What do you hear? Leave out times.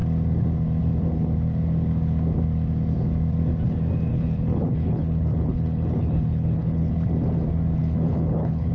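Motor of a wooden pirogue running steadily under way, a constant low drone that holds the same pitch throughout.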